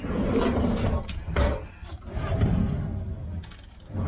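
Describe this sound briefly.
Kitchen drawers in a mobile home being pulled open and pushed shut several times: rolling, sliding rumbles each marked by sharp knocks.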